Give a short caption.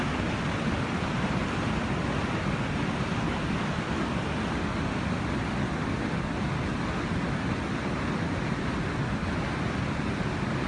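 Muddy floodwater rushing and churning in heavy turbulence, pouring out from under the sluice gates of a canal headworks: a loud, steady, unbroken rush of water.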